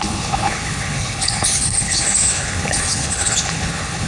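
High-pitched animal squeals in the trees: two thin, drawn-out squeaks, each about a second long, between a half and three and a half seconds in. A sharp click sounds about a third of half a second in, over a low steady rumble.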